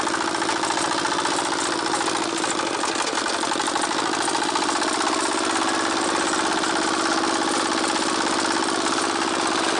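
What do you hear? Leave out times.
Single-cylinder diesel engine of a two-wheel walking tractor running steadily with a knocking diesel chug as the tractor works the soil.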